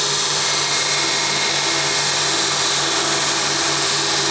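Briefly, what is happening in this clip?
2x42 belt grinder running steadily with steel being ground on the abrasive belt: a continuous loud hiss of abrasive on metal over the steady hum of the motor and belt.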